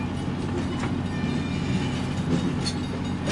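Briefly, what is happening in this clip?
Chicago and North Western bi-level passenger coaches rolling slowly past, with a steady low drone and scattered clicks and knocks from the wheels on the rails. The sound slowly fades as the last car goes by.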